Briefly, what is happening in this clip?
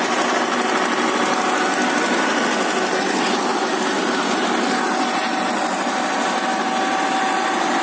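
1967 Belarus tractor's diesel engine running steadily under load as it pulls a rotavator through the soil, with a steady whine running through the engine sound.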